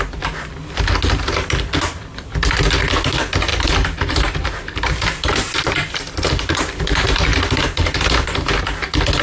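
Typing on a computer keyboard: quick runs of keystrokes broken by a few short pauses.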